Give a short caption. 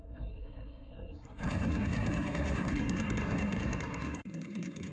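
Motor whine of radio-controlled crawler trucks driving in short, cut-together clips.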